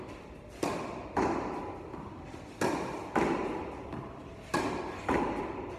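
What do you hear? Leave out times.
Tennis wall practice.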